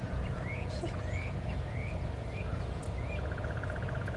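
Birds calling faintly: a run of short rising chirps about every half second, then a rapid trill of a dozen or so notes near the end, over a steady low rumble.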